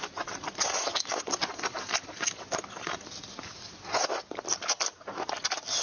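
Close-miked eating sounds: biting and chewing red-oil-coated shrimp, a dense run of wet mouth clicks and small crunches. There are louder bursts about a second in and again just after four seconds.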